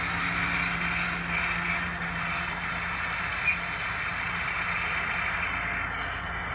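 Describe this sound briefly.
Kubota tractors running steadily at work speed while their Kuhn disc mower-conditioners cut and condition Italian ryegrass: a constant engine hum under the hiss and whir of the spinning cutter discs.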